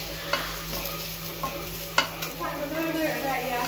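Uri (flat beans) frying in oil in a pan, sizzling steadily while they are stirred. A few sharp clicks come from the utensil against the pan, the loudest about two seconds in.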